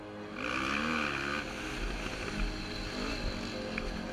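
Racing quad (ATV) engine running hard on board, its pitch rising and falling about a second in as the revs change.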